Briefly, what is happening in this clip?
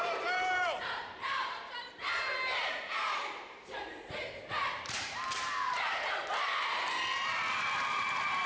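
Cheerleading squad shouting a cheer in unison, long drawn-out words broken by sharp claps and stomps, with the crowd cheering.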